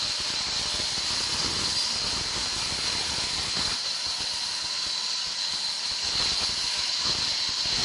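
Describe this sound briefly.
Sawmill's vertical band saw running with a steady high-pitched whine, its blade ripping through wooden planks in long cuts broken by several short pauses as each board is fed.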